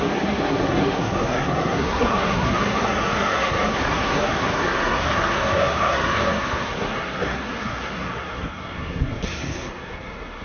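Northern diesel multiple unit pulling away, its engine and transmission whine gliding up and down in pitch as it accelerates. The sound fades over the last few seconds as the train draws away.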